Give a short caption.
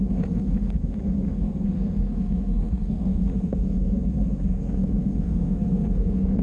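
Steady wind rumble on the microphone of a camera riding along on a bicycle at race speed, mixed with tyre and road noise.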